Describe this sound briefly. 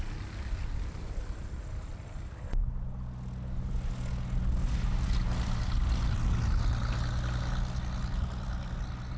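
Light single-engine propeller planes' engines running in a string of short cuts, each a steady propeller drone that changes abruptly in pitch and loudness at every cut. The cuts cover a red high-wing taildragger and a Cessna high-wing taxiing.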